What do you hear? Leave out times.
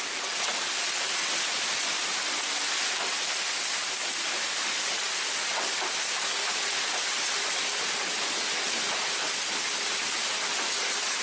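Heavy rain pouring down in a severe thunderstorm, a dense, even hiss of falling water, with a faint steady tone held underneath.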